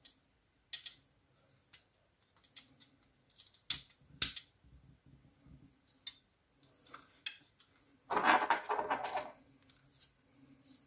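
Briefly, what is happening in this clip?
Scattered light plastic clicks, taps and scrapes from hands handling a car's third brake light LED strip and its clear plastic housing.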